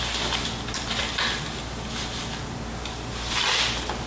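Granulated sugar poured from a paper bag into a bowl on a kitchen scale: a short hiss of pouring grains near the end, after a couple of faint clicks.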